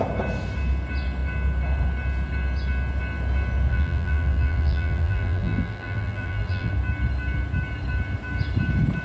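A Union Pacific diesel locomotive approaching with its gravel train: a steady low engine rumble, with steady high tones held above it.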